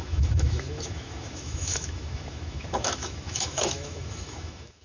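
A plastic water bottle being handled and set down on rocks: a few sharp clicks and knocks, the last two about three and four seconds in. Wind rumbles on the microphone, with a loud bump about half a second in, and the sound cuts off abruptly near the end.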